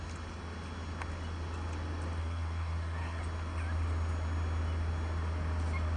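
A few faint, short squeaks from young Shih Tzu puppies, a second or two apart, over a steady low hum.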